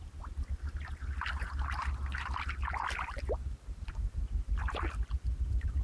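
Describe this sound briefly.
A hooked fish splashing at the river's surface as it is reeled in, in two bouts.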